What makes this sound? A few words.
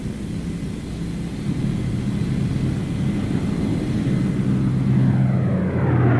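airplane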